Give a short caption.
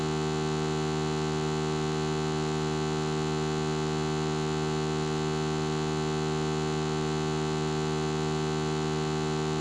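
Steady electrical hum with several overtones, unchanging throughout.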